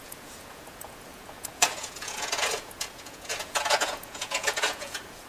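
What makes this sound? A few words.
snow scraper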